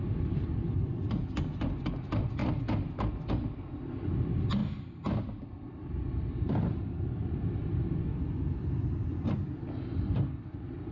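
Hand hammer striking the metal front wheel hub of a John Deere 6400 tractor. A quick run of about eight sharp taps comes about a second in, followed by single blows a second or more apart, over a steady low rumble.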